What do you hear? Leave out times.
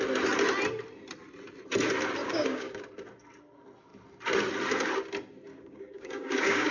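Fingerboard wheels rolling back and forth across a small halfpipe ramp.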